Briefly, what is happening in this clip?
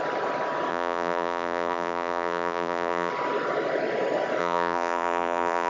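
Hobby spray booth extractor fan running steadily: a whirring hiss with a thin, steady high whine.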